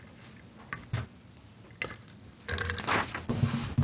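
Paper handling at a desk microphone: a few faint clicks, then pages rustling and turning more loudly in the second half, with a heavy bump against the desk near the end.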